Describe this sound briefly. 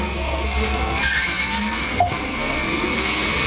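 Sawmill machinery running: a steady low motor hum with a few sharp clanks and rising whirs.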